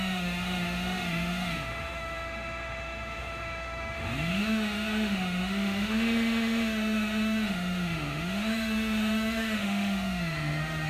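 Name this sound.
chainsaw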